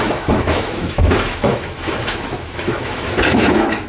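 Plastic garbage bags full of toys rustling and crinkling as a person pushes and climbs through them, with scattered knocks and a dull thump a little over a second in; the rustling gets louder near the end.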